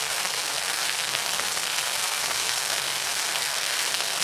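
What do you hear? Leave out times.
A row of ground fireworks going off at once, a dense unbroken crackle that holds steady and loud throughout.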